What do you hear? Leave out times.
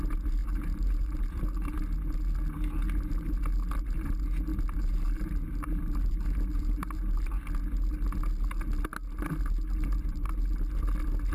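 Loud, continuous ride noise picked up by a GoPro HD2 mounted on a saddle while riding a rough trail: low rumbling wind buffeting and vibration on the camera, with a few sharp knocks from bumps.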